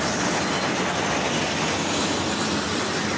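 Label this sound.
freight train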